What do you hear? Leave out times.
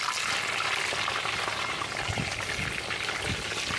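Whole chickens deep-frying in hot oil in a kadai: a steady sizzle thick with fine crackling.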